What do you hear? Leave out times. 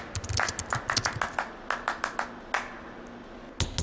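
Typing on a computer keyboard.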